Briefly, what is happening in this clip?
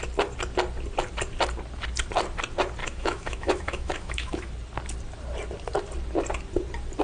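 Close-miked eating sounds.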